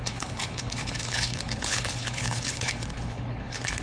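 Foil-lined Pokémon booster pack wrapper crinkling in the hands as it is worked open, a dense run of sharp crackles throughout.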